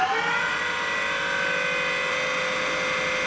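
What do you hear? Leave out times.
Lathe spindle drive (a VFD-fed three-phase motor driving through a variator and toothed belt) whining as it runs up to speed.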